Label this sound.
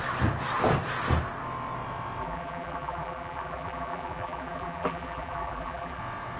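robot servos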